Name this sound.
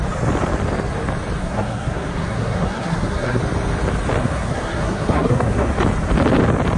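skid steer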